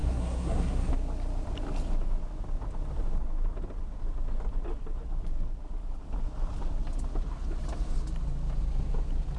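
Steady low rumble of a car driving, heard from inside the cabin, with a few short knocks and rattles scattered through.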